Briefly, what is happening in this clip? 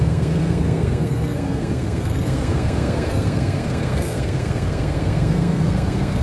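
Steady low rumble of a motorcycle engine and road noise, heard from the rider's seat while crawling through heavy traffic of motorcycles, cars and buses.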